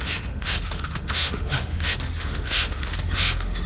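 Hand trigger spray bottle squirting cleaning solution onto car carpet in a series of short hissing sprays, about one or two a second, with the trigger clicking. The owner says the bottle's trigger is broken and does not hold up. A steady low hum runs underneath.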